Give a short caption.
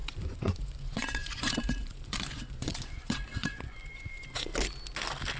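Metal tongs clinking and knocking against a cast-iron Dutch oven and its lid as hot coals are set around and on top of it. There are many sharp clicks and clinks, some ringing briefly.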